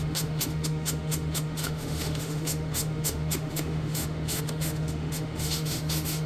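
Quick, repeated swishing strokes of a foam ink blending tool brushed around the edges of a paper tag, about three or four strokes a second, over a steady low hum.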